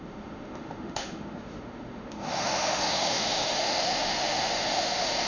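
Handheld hair dryer blowing: a fainter steady hiss with a single click about half a second in, then a much louder steady rush of air from about two seconds in.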